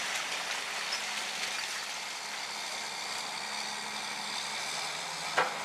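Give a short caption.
Aveling-Barford machine's engine running steadily.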